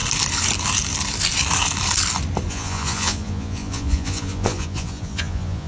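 Sequins being tipped out of a small plastic pack and sprinkled by hand into a plastic tub of slime, with the pack crinkling. It is a busy crackling for about three seconds, then thins to a few separate ticks.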